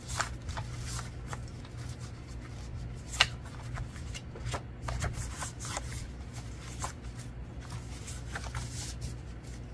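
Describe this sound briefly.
Paper oracle cards being handled and flipped through: irregular light clicks and slides of cardstock.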